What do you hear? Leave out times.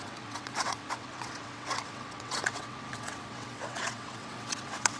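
Plastic spreader scraping and folding auto body filler with cream hardener on a cardboard mixing board: irregular scrapes and sticky clicks, over a steady background hum.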